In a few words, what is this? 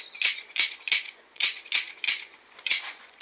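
cap gun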